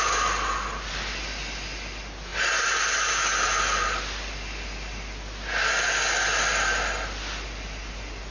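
A woman's slow, audible breaths, one every three seconds or so, each a soft hiss lasting a second and a half or more, paced with a lying shoulder lift-and-lower exercise.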